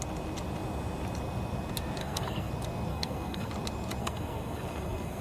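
Scattered light metal clicks of a small socket being worked on carburetor mounting studs as they are tightened, over a steady low rumble.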